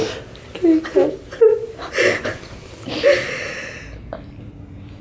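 Women sobbing in mourning: short broken whimpering cries and gasping breaths that die down about four seconds in.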